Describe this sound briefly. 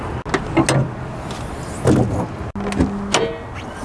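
Pickup truck door handle and latches being worked: several sharp clicks and clunks over steady outdoor background noise.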